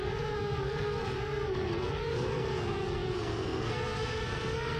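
FPV quadcopter's brushless motors (T-Motor Velox 2306.5 1950kv) spinning 5.5-inch props, humming at low throttle while the drone hovers near the ground. The pitch holds steady with slight wavering and steps up a little about four seconds in.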